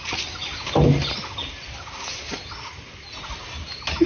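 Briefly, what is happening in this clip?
Knife blade scraping over a slaughtered pig's skin in short strokes, with small birds chirping in the background.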